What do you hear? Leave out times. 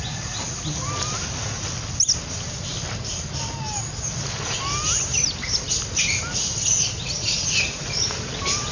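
Outdoor ambience of scattered short chirps and squeaky calls, some rising, over a low steady hum.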